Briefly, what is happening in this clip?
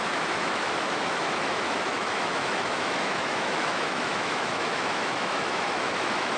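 Water of a large waterfall rushing and crashing in a steady, dense rush.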